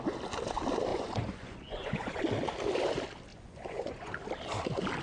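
A hooked smallmouth bass thrashing and splashing at the water's surface as it is played on the line, in irregular bursts of splashing.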